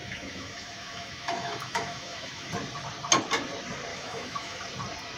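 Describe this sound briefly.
Kachoris deep-frying in hot oil in an aluminium kadhai: a faint, steady sizzle, broken by a few sharp clicks.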